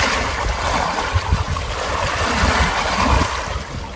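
Small lake waves lapping and washing over shore stones: a steady splashing hiss with irregular low rumbles underneath.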